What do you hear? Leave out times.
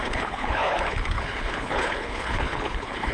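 Mountain bike riding over a rough dirt track, heard close up from the rider's camera: tyres on loose dirt and stones and the bike knocking and rattling over bumps, with wind on the microphone.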